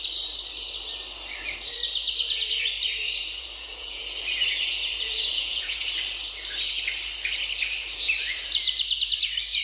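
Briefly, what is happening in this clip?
A dense chorus of small birds chirping, with runs of rapid repeated chirps overlapping one another.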